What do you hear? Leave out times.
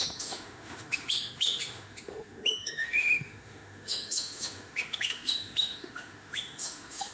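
Baby monkey squeaking in many short, very high-pitched chirping calls, some sliding up or down in pitch, coming in quick irregular bursts.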